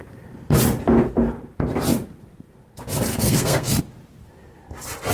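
Dry pastel stick scraping across drawing paper in about five short strokes, separated by brief pauses.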